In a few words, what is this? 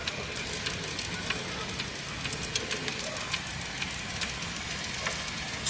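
smoker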